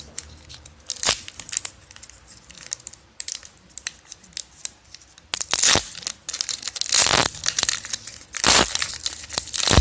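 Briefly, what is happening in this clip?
Foil wrapper of a Panini Brilliance basketball card pack being torn open and crinkled.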